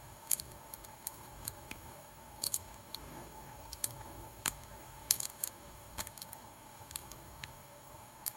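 Light, irregular metallic clicks of a lock pick working the pins of an American 2500 puck lock's six-pin cylinder under a tension wrench, about twenty small ticks at an uneven pace, over a faint steady hum.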